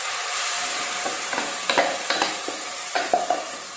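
Tomato purée poured into a hot kadai of oil and fried onion masala, sizzling steadily and slowly dying down. From about a second in, a slotted wooden spatula scrapes and knocks against the pan as the mixture is stirred.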